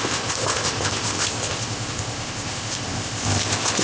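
White eraser rubbing on a plastic Ghostface mask to lift scuff marks: faint, irregular short scratchy strokes, most of them in the first second and a half.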